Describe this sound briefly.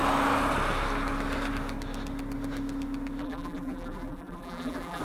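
Motorway traffic.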